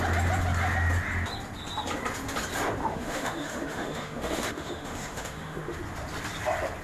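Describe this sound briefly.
Homing pigeons bathing in a shallow basin of water, splashing and flapping their wings, with pigeons cooing in the background.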